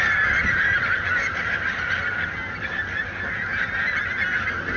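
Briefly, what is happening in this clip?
A large flock of birds calling.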